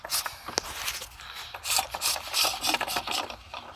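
Cloth work glove rubbing and scraping on the plastic oil filter housing cap of a 2016 Dodge Grand Caravan as the cap is worked by hand, in short uneven strokes with a few sharp clicks.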